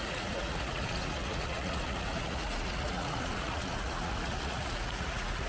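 Hot spring water flowing steadily in a stream, an even rushing sound over a low rumble.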